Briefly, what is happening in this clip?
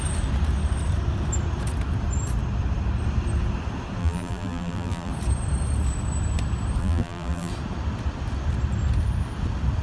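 Steady low rumble of road traffic noise, swelling louder now and then.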